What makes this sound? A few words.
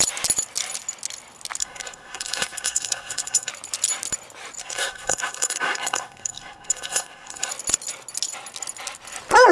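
dog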